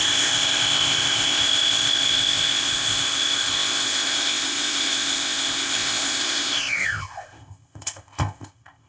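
Electric food processor motor running steadily with a high whine as it blends butter, sugar and vanilla, then switched off about seven seconds in, its pitch falling as the blade spins down. A few clicks follow near the end as the lid is handled.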